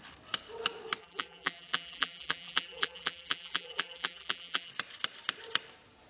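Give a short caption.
Slide-hammer diesel injector puller, its sliding weight hammering against its stop again and again to pull an injector out of a 2.2 turbodiesel.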